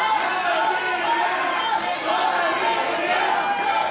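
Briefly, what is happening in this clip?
A crowd's many overlapping voices, talking and calling out at once.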